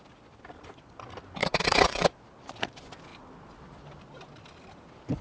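Mostly near silence broken by brief metal handling noises as a stainless steel bolt and washer are fitted through thick aluminium angle: a short scrape and rattle about one and a half seconds in, a single click a second later, and a soft thump near the end.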